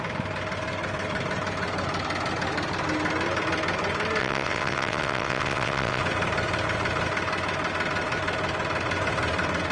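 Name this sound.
tractor engine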